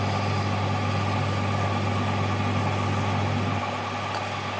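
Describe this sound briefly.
Metal lathe running steadily, a low motor hum with a steady higher whine, while an end mill held in the tailstock drill chuck bores into the centre of an aluminium piston blank.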